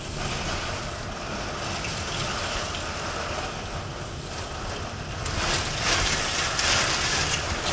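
Storm wind of about 60 mph blowing with driving rain, gusting against the microphone with a low buffeting rumble. A stronger gust swells the hiss about five and a half seconds in.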